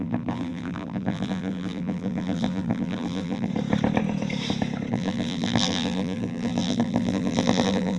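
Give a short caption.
Rokon two-wheel-drive motorbike engine running steadily under load as it climbs a steep slope towing a deer, with the dragged carcass and tyres scraping and crackling through dry leaves.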